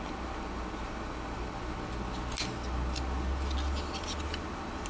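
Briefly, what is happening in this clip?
Irregular sharp clicks and snaps of hard plastic kit parts being trimmed from their sprue with side cutters and a craft knife, some in quick little clusters, over a faint steady hum.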